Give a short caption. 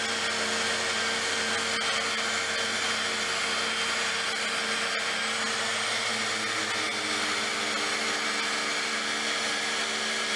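DeWalt random orbital sander running steadily with a high whine, its pad working over the galvanized sheet-metal top of a trunk to sand through a brown stain.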